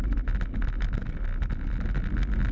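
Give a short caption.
Steady wind noise and low road rumble on a bicycle's handlebar-mounted camera as the bike rolls over cracked, potholed asphalt, with many small rattling clicks from the bumps.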